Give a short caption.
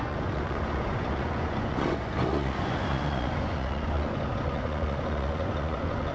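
ERF EC10 tractor unit's diesel engine running as the truck pulls away and drives off.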